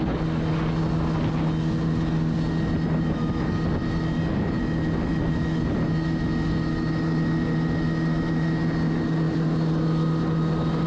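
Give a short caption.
Jet ski engine and jet drive running at a steady cruising speed: a constant, unchanging engine hum over a rushing noise.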